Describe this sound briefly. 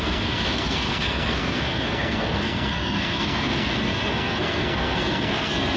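Freight cars rolling past close by: a steady rumble of steel wheels on rail with repeated clicks as the wheels cross rail joints.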